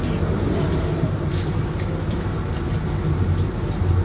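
Regional passenger train running, heard from inside the carriage: a steady low rumble with a few sharp clicks scattered through it.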